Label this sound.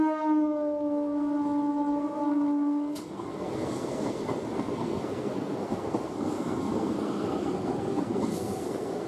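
train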